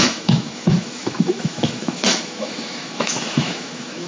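A baby's palms slapping on a hardwood floor as he crawls: three sharp slaps in the first second, then lighter taps, and one more loud slap a little over two seconds in.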